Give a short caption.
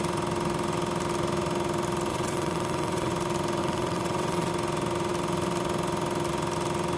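Steady mechanical drone with constant hum tones, unchanging throughout: a film projector running during the transfer of silent regular 8 mm film, not the streetcars themselves.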